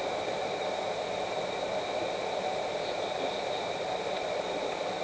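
Steady hiss of room tone with faint, constant high tones and no distinct sounds.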